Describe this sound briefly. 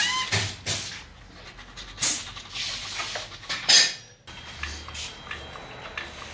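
Clanks and knocks of a wheel being handled and clamped on a tyre-shop wheel balancer.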